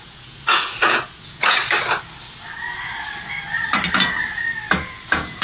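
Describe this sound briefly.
Several separate knocks and clinks of a metal kawali and kitchen utensils being handled, while the oil heats.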